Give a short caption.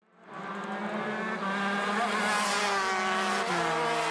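Racing kart engine running hard on track, its pitch wavering up and down with the throttle and climbing in short rises, heard in separate clips joined by abrupt cuts.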